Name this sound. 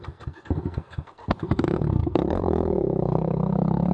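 motorcycle engine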